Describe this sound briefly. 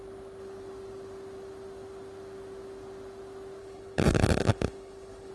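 Steady single-pitched hum-like tone from the microwave test bench equipment.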